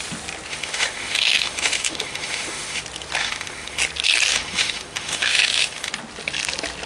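Long-handled paint roller working a liquid two-component waterproofing coating over rough sprayed polyurethane foam, giving an irregular crackling swish with each stroke, about five strokes.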